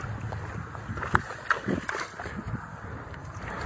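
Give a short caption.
Waders sloshing through shallow water: a person wading beside a small boat, with irregular splashes and bumps.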